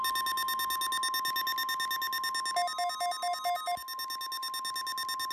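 NOAA Weather Radio warning alarm tone, a steady 1050 Hz tone, sounding during a weekly test. Weather alert radio receivers set off by it beep rapidly over it, and a second receiver adds a short run of about six lower beeps midway. The tone cuts off suddenly at the end.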